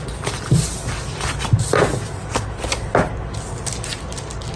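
Paper sticker sheets being gathered up and handled on a tabletop: light paper handling with a few soft knocks about a second apart.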